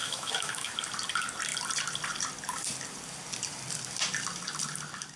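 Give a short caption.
Filtered water trickling and dripping from the neck of a homemade plastic-bottle sand-and-charcoal filter into a cup, with many small drip ticks.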